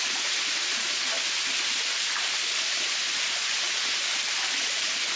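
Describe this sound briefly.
Small forest stream running over rocks into a pool, a steady rushing hiss of flowing water, with a few faint light splashes.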